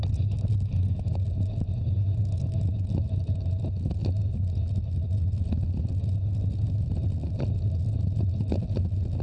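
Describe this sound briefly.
Wind buffeting the microphone of a moving camera and mountain-bike tyres rolling on a gravel road: a steady low rumble that starts suddenly.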